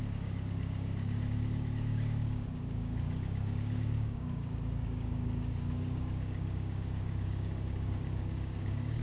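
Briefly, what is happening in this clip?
Custom rock crawler's engine running at crawling pace on rocks, the pitch briefly rising and falling a few times as the throttle is worked.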